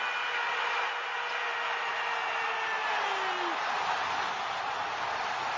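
Stadium crowd roaring steadily at a goal. Over the roar, one long held tone lasts about four seconds and drops away at its end.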